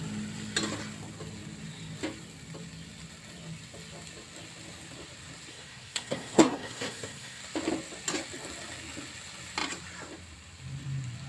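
Long beans sizzling in a wok as they are stir-fried, with a steady frying hiss. A spatula stirs them, knocking and scraping against the wok now and then, most often around the middle.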